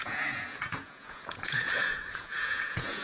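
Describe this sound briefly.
Close breathy sniffs and wheezy breaths, with a few short sharp clicks scattered through.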